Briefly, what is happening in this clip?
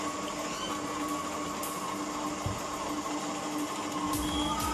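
Electric stand mixer running, its flat beater churning stiff, crumbly semolina dough in a steel bowl: a steady motor hum and whine.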